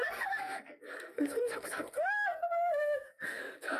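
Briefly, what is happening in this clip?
A woman's voice talking over water splashing and sloshing in a glass baking dish as gloved hands stir live loaches being purged in coarse salt.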